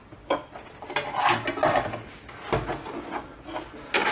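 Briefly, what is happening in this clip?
Handling noise of an ozone plate and its connector block being worked by hand.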